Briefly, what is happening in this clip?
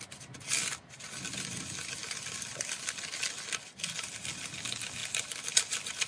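A small plastic spoon scraping and stirring candy powder and water into a paste in a plastic tray, with crinkling and tearing of foil powder packets.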